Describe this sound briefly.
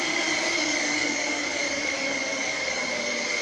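Ma On Shan Line 8-car electric train pulling in and slowing: its motor whine falls gently in pitch and the running noise fades as it brakes. A steady high tone holds over it.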